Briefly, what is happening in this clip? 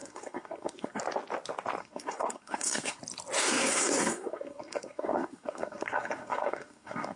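Close-miked eating of creamy fettuccine pasta with shrimp.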